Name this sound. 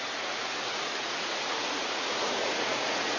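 boat wake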